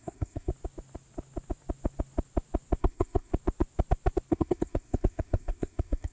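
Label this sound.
knocking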